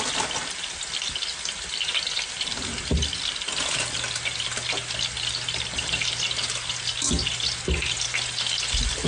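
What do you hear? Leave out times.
Meat sizzling in a large skillet on the stovetop, a steady frying hiss throughout. Scattered sharp clicks and knocks come from a spatula scraping and tapping a stainless steel mixing bowl as batter is spooned out.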